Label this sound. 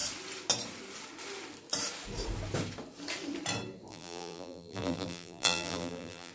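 ladle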